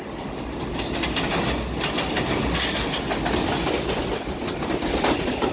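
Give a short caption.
R211 subway train running along the track, its wheels clacking over rail joints with a steady rumble.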